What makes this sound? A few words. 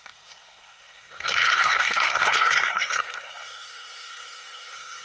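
water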